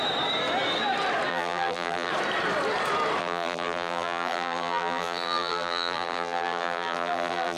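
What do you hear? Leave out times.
Arena crowd talking: a steady babble of many voices, with short, high referee whistle blasts from other mats now and then.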